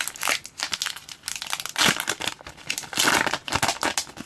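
Foil trading-card pack wrapper being torn open and crinkled as the cards are pulled out: a run of sharp crackles, with the loudest rips about two seconds in and again just after three seconds.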